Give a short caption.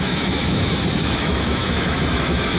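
Double-headed steam locomotives, led by GWR Castle-class 4-6-0 No. 7029 Clun Castle, passing slowly at the head of a train, with a steady hiss of steam over the rumble of the engines and wheels.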